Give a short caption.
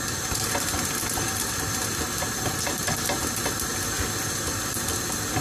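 Stuffed brick-pastry square frying in a butter-and-oil mix in a nonstick pan, with a steady sizzle.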